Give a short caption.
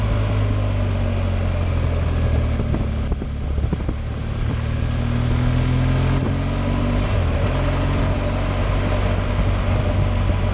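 BMW R 1200 GS liquid-cooled boxer-twin engine running at road speed, its note rising and falling several times as the throttle changes, with a steady rush of wind noise.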